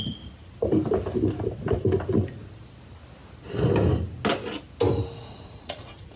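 Dishes and kitchen utensils being handled: a run of quick knocks and clinks, a short swell of noise about three and a half seconds in, and a sharper knock that rings briefly a little later.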